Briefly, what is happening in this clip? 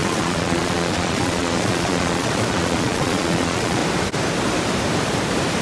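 Whitewater cascade rushing over rocks: a loud, steady rush of falling water that does not change.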